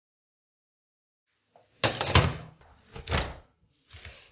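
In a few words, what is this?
vacuum cleaner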